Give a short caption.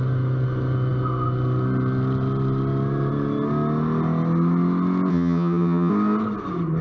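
Car engine heard from on board under acceleration on a race track.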